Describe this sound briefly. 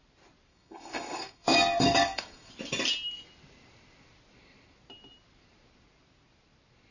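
Small round metal tin sliding off a tilted book cover and clattering down onto a wooden table.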